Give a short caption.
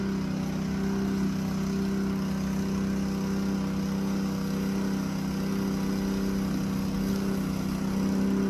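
Engine of a sealcoat spray rig running steadily at constant speed, driving the pump that feeds the spray hoses: an even, unchanging drone.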